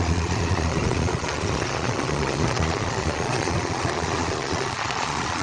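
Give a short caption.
Bus travelling at speed, heard from inside through an open side window: steady engine drone with road and wind noise.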